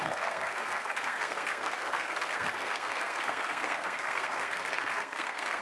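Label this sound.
applause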